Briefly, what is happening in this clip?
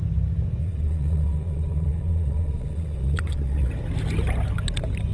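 Muffled, steady low rumble of underwater audio from a scuba diver's camera.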